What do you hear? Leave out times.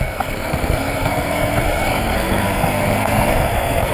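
Motorcycle riding over a gravel road: a steady rough rumble of wind and road noise with the engine faintly under it, its note rising a few times as it picks up speed.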